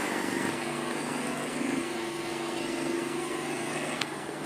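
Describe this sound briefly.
Vehicle engine idling with a steady hum.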